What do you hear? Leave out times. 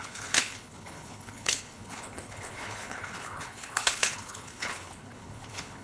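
Britannia Marigold biscuits being snapped into pieces by hand: a string of short, irregular crisp cracks, with pieces clinking against a steel bowl.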